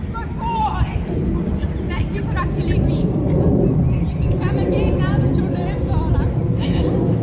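Wind buffeting an outdoor phone microphone, a steady low rush, with a faint distant voice calling now and then.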